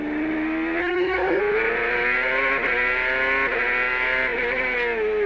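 Onboard sound of a 2002 CART Toyota turbocharged V8 racing engine at full power, its pitch climbing steadily as the car accelerates, with brief breaks about two and a half and three and a half seconds in. The pitch drops near the end, and a sharp click comes just before the end.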